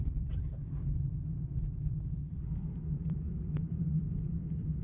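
Steady low rumble of a Suzuki car driving, engine and road noise heard from inside the cabin, with a few light clicks in the second half.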